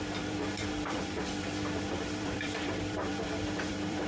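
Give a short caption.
Kitchen tap running with a steady low hum, while things are rinsed and handled under it, giving many small clicks and knocks.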